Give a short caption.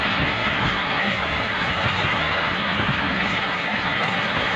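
Paper rupee notes being unfolded and sorted by hand, rustling over a steady background noise.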